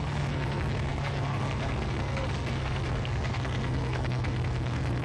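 T70 Spyder sports car's engine running steadily at cruise, a low even note under heavy wind and road noise in the open cockpit.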